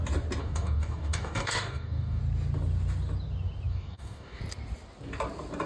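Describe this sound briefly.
Brass refrigerant gauge-hose fittings clicking and clattering as they are handled and screwed onto the air conditioner's service ports.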